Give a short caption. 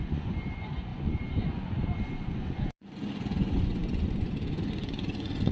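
A box truck's reversing alarm beeping steadily at one high pitch over the low rumble of its diesel engine as it backs up a steel ferry ramp.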